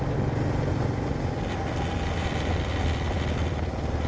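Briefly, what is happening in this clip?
Kawasaki KLR650's single-cylinder four-stroke engine running under way on a dirt road, its note shifting a few times as the riding speed changes.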